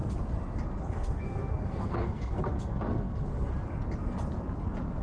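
Three sharp knocks or clinks of tools and parts at the front suspension of a car during a coilover swap, coming about halfway through over a steady low outdoor rumble.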